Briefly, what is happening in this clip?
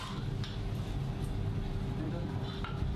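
Restaurant kitchen during service: a steady hum and hiss, with occasional clinks of plates and utensils and faint snatches of voices.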